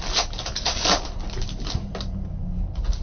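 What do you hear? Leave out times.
Plastic shrink wrap crinkling and cardboard being handled as a sealed trading card box is unwrapped and opened: irregular crackles, rustles and light taps.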